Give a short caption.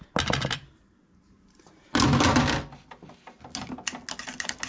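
Metal fork stirring chopped egg whites into mayonnaise-and-yolk deviled-egg filling in a metal mixing bowl.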